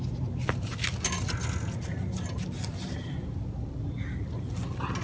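Scattered soft scrapes and crunches in trampled snow over a steady low hum.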